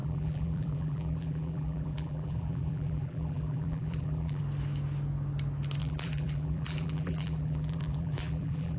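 LEGO plastic pieces clicking as they are pressed and fitted onto a small mech part: a few faint ticks, then three sharp clicks in the second half, over a steady low hum.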